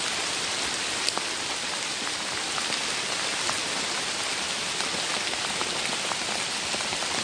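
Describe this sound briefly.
Steady rain falling through the trees onto fallen leaves, with many scattered, sharper drop ticks.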